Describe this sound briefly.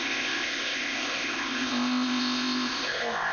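DeWalt hammer drill with a masonry bit boring a pilot hole through a 2x4 and into a concrete block.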